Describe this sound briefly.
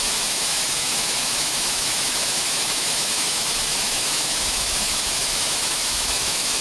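Waterfall: an even, unbroken rush of falling water, heavy on the hiss.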